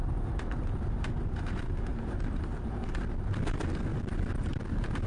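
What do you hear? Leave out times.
Loud, steady rumble of a moving city bus from inside, with frequent rattles and clicks.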